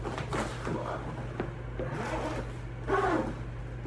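Zipper on a black crocodile-embossed guitar case being pulled open around the case's edge in short, uneven rasps, with a louder stretch about three seconds in.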